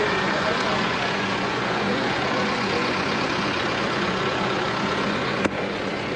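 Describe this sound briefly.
Minibus engine idling steadily, a low even hum.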